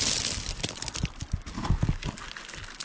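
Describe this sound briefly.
Loose, flaky rock being pried and pulled from a fractured rock face by hand: crumbling and scraping with small pieces clicking and clattering down.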